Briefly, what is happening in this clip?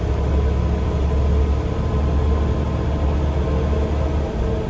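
Scania OmniCity bus's rear-mounted diesel engine idling steadily, a deep rumble heard from inside the passenger saloon.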